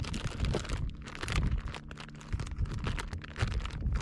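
Plastic lure packet crinkling as it is handled and rummaged through, with quick irregular crackles.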